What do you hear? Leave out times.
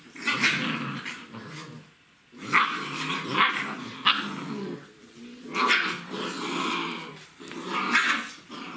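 Czechoslovakian wolfdog puppies growling, with some barks, in about five noisy bouts separated by short pauses.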